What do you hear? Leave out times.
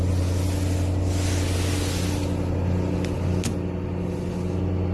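Jaguar F-Type SVR's stock supercharged 5.0-litre V8 idling steadily at about 1,000 rpm.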